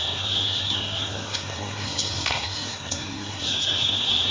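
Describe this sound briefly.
A few light clicks of a screwdriver tightening a terminal screw on a plastic switch-socket.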